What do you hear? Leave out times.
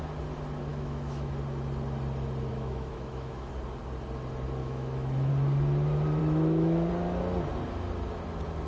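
Porsche 911 991.1 GT3's naturally aspirated 3.8-litre flat-six, heard from inside the cabin while lapping.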